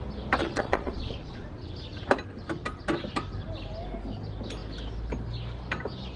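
Irregular metallic clicks and knocks of a hand tool working on the stiff alternator mounting bolts deep in a small car's engine bay, with birds chirping throughout.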